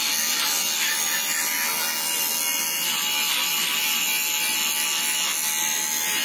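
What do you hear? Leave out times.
Electric hair clipper running with a steady buzz as it trims the hair along the nape of the neck.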